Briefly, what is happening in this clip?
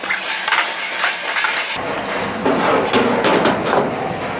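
Clinks and knocks of a screwdriver and sheet-metal bracket parts against a printer's steel cabinet, over steady workshop background noise.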